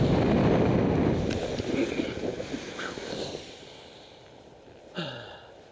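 Wind rushing over the microphone during a paraglider's landing, fading away over about four seconds as the pilot slows to a stop, with a few light knocks. Near the end, a short breathy vocal sound that falls in pitch.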